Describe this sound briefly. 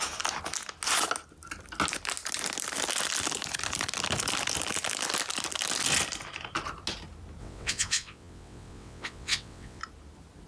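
A Tomica die-cast Nissan NV350 Caravan ambulance toy being unboxed and handled.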